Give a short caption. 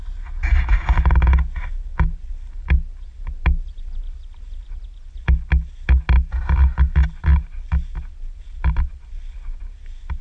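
Footsteps swishing and thumping through tall grass, irregular and heaviest in two spells, over a steady wind rumble on the microphone.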